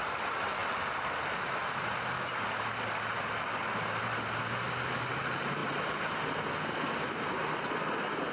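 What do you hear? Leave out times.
Heavy truck's engine running as it drives through a river, over the steady rushing noise of the flowing water.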